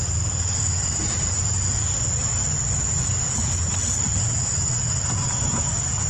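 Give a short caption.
Steady, high-pitched drone of insects calling without a break, over a low rumble.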